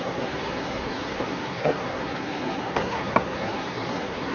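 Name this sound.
wind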